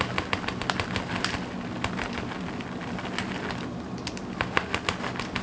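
Shredded mozzarella being poured from a plastic bag into a plastic measuring cup: irregular light crinkling of the bag and ticking of the shreds, over a low steady hum.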